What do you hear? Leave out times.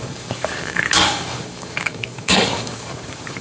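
Hand tools clicking and knocking against a steel plate on a lathe as its screws are loosened with a hex key and the plate is worked free.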